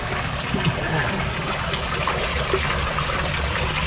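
Shallow creek water trickling and flowing steadily, with a few faint small clicks.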